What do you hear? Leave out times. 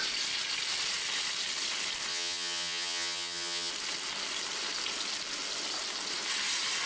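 Oil sizzling in a wok, with a wooden spatula scraping and tapping against the pan.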